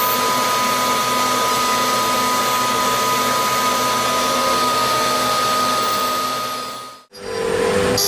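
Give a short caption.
CNC router spindle running with a small end mill cutting wood: a steady, high whine of several tones.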